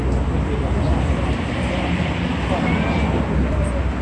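Steady low rumble of outdoor road traffic, with faint voices in the background.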